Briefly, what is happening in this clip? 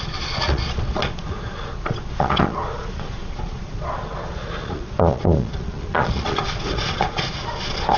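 Lacing cord being pulled through the holes of a frame drum's soaked skin, a long rubbing, sliding sound. A few knocks against the drum break in.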